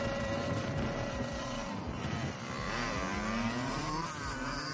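Two two-stroke dirt bikes, a Kawasaki KX80 and a Yamaha YZ85, revving loud and holding high revs at the start. About three seconds in they pull away, the pitch climbing and dropping as they accelerate through the gears.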